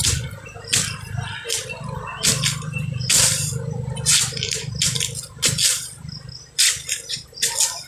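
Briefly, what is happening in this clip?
Bolo knife hacking at the base of a bamboo shoot: repeated sharp chops and cracks at an irregular pace, with dry bamboo litter crackling.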